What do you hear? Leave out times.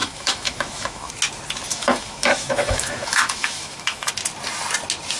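Thin chocolate shell of a Kinder Surprise egg being cracked and broken apart by hand: scattered sharp snaps and small pieces clicking onto a table.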